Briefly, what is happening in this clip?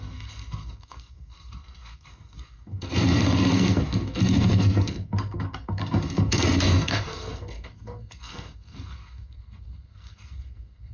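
Industrial sewing machine stitching fabric in short runs.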